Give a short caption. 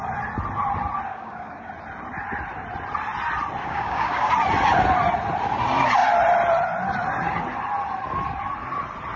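Car's tyres squealing continuously as it drifts sideways.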